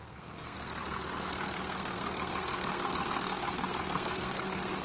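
International tractor engine idling steadily, getting louder about a second in.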